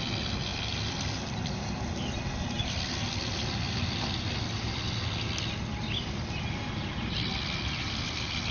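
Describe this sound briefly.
Small electric motors of a toy RC car running steadily, its spinning wheels churning and splashing through shallow water.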